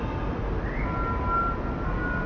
wind in cathedral tower, Torun Poland
wind in the cathedral tower
7 April 2011, 14:36